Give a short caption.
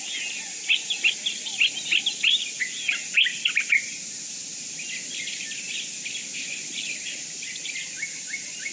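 Wild birds chirping and calling in a dawn chorus: many quick, overlapping short notes in bursts, over a faint steady high-pitched hiss.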